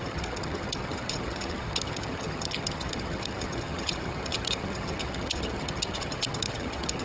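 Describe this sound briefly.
Sharp, irregular clicks and snaps heard underwater, coming in scattered clusters over a faint steady hiss.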